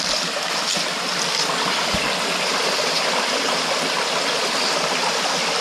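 Shallow stream trickling over rocks: a steady rush of running water, with a couple of short clicks within the first second.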